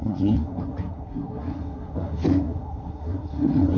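A man's low, broken speech, with one sharp knock about halfway through.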